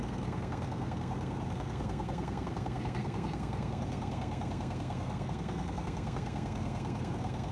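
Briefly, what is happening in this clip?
An engine running steadily at an even speed.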